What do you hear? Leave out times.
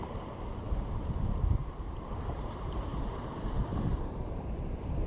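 Wind buffeting the microphone in gusts, over the steady wash of the sea.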